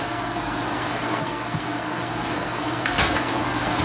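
Steady mechanical hum with a low tone, like a fan or air conditioner running, with a single soft knock about three seconds in.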